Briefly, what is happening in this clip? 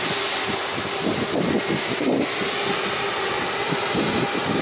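Rolls-Royce Trent 700 jet engines of an Airbus A330-200 running steadily at low power while the airliner stands on the runway. A constant jet hum with a steady tone and a faint wavering whine above it.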